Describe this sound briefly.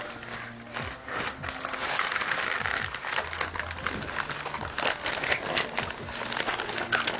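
Newspaper rustling and crinkling as a baby grabs, pulls and crumples the pages, in an irregular run of crackles.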